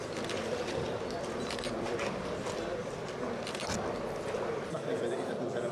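Chatter of a gathering: many people talking at once in an indistinct murmur, with a few sharp clicks.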